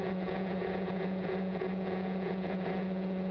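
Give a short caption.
Brushless motors and propellers of a multirotor in flight, heard through its onboard camera: a steady buzzing hum with a strong low tone.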